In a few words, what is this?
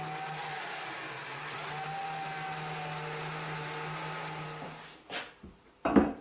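bandsaw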